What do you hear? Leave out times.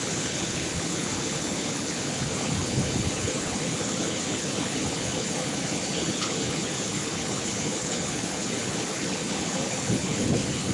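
Steady, unbroken rushing noise of a jet airliner on the apron, with a couple of faint knocks.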